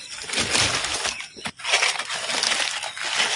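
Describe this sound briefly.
Dry leaf litter crackling and rustling under gloved hands, with a knife scraping and cutting the stem bases of freshly picked mushrooms. The sounds come in irregular bursts.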